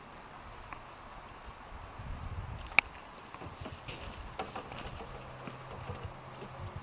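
Mostly quiet, with faint low knocks and rumbles and one sharp click about three seconds in.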